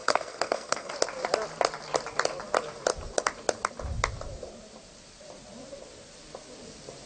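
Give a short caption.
Applause from a small group of people.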